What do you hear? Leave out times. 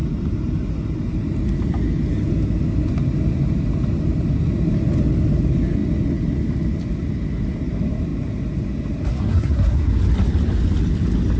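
Cabin rumble of a Boeing 737 landing.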